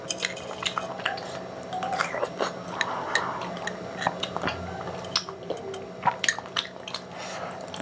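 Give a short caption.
Metal spoon clinking and scraping against a small glass bowl of kheer, many short sharp clicks at an uneven pace, mixed with wet mouth sounds of eating the milky rice pudding close to the microphone.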